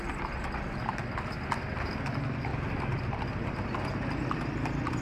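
Hooves of horses pulling two-wheeled carts clip-clopping on a paved road, with the low steady running of a passing motor engine that grows louder about halfway through.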